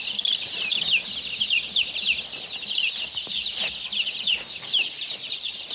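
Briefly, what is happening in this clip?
A large brood of young chicks peeping together: a dense, steady chorus of short, high, downward-sliding cheeps overlapping without a break.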